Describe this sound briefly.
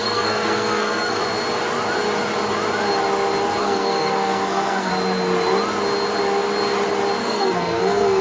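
Bissell PowerForce Helix Turbo bagless vacuum cleaner running steadily with its spinning brush tool worked over a fabric sofa cushion. A whine above the motor note repeatedly dips and climbs again.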